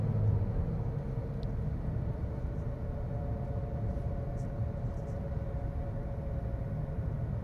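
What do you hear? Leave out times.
Road noise inside a moving car's cabin: a steady low rumble of the engine and tyres on the motorway.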